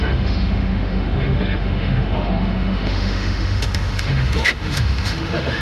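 A 2012 Toyota Camry LE idling, heard from inside the cabin as a steady low hum. A couple of sharp clicks come about three and a half and four and a half seconds in.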